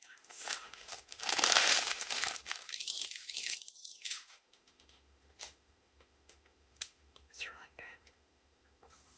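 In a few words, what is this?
paper wrapper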